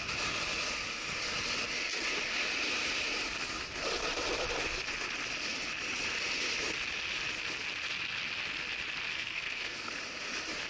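Steady rushing, scraping noise of a snowkiter's board or skis sliding over icy spring slush, with wind on the microphone.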